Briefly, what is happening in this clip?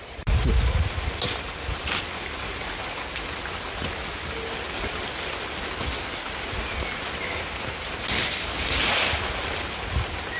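A steady, rain-like hiss with a few sharp hits as a restored knife is swung into fig branches.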